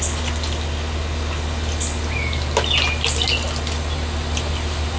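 Steady low hum, with a few short bird chirps and light rustling and snapping of leaves about three seconds in as plants are picked through.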